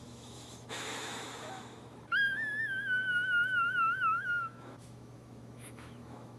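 A newborn Boxer puppy crying: one high, wavering squeal lasting about two seconds, the loudest sound here, coming a moment after a breathy huff of snuffling. A couple of faint snuffles follow.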